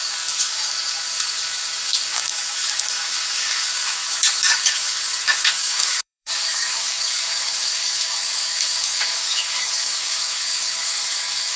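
Khoya gulab jamun balls deep-frying in ghee: a steady sizzle with scattered sharp pops and crackles, thickest in the first half. The sound breaks off completely for a moment about halfway through.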